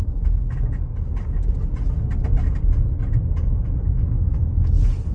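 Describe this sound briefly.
Car rolling slowly, heard from inside the cabin: a steady low rumble of engine and road noise with scattered light clicks and ticks.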